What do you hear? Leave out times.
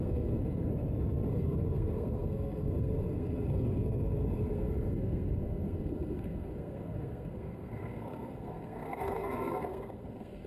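Electric bike riding along a road with cars passing: a steady motor whine under wind and road rumble on the camera.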